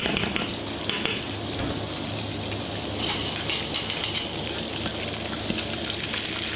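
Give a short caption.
Butter frying in a pan, a steady sizzle.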